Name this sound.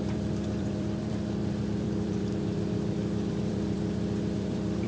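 boat engine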